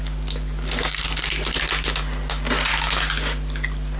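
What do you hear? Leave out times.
Plastic wrapper of a chocolate biscuit bar crinkling in the hands, mixed with crunching bites and chewing of the biscuit, in several short crackly bouts.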